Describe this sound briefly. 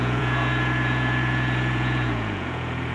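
Riding rice transplanter's diesel engine running.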